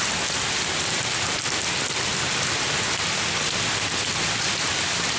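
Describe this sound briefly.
Steady rain falling on wet street pavement and puddles, with many small drop ticks close by.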